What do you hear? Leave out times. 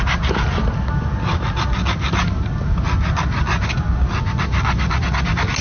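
A large knife shaving and scraping the husk of a green coconut in quick runs of strokes.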